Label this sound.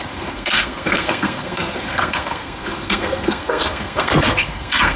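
curtain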